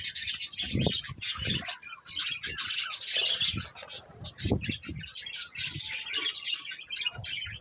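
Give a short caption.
A flock of budgerigars chattering continuously in a dense, high mix of warbles, chirps and squawks, with bursts of low rumble now and then.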